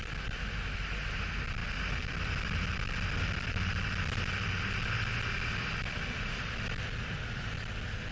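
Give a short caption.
Mercedes-Benz LO-914 minibus running on the road, heard from inside the cabin.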